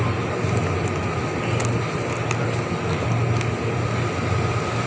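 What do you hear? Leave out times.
Steady low hum with an even hiss from an open-front refrigerated display case, its fans and cooling running continuously.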